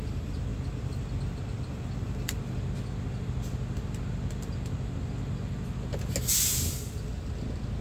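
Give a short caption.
Heavy truck's diesel engine heard from inside the cab, running steadily.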